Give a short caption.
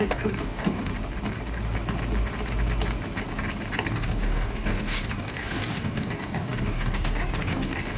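Silicone spatula stirring and scraping a thick sauce in a granite-coated pan, making irregular soft clicks, taps and scrapes.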